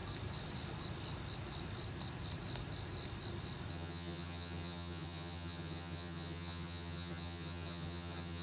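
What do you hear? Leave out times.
Crickets chirping at night: a steady, high-pitched chorus of rapid, evenly pulsed chirps, with a low steady hum underneath.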